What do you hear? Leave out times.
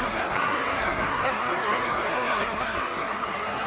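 Boeing 787 airliner slowing on its landing rollout with spoilers up.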